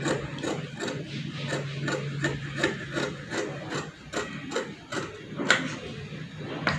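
Large tailor's scissors cutting through cloth on a hard floor: a steady series of crisp snips, about three a second.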